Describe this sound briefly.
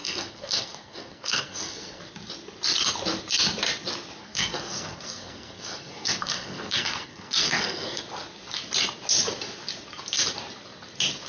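Eating sounds of chicken biryani eaten by hand: chewing, lip smacks and wet squishing as fingers mix rice and curry.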